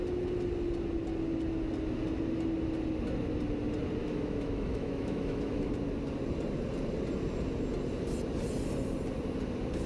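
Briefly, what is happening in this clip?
Fendt tractor's engine running under load while pulling a reversible plough through the soil: a steady, heavy drone whose tone slowly drops a little in pitch.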